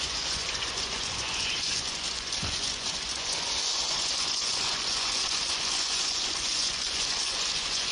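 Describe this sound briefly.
Rice being washed by hand in a pot of water.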